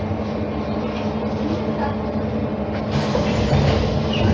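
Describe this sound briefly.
Interior ride noise of a BKM trolleybus with its doors shut: a steady electric hum with one constant low tone, over running noise and small rattles of the body.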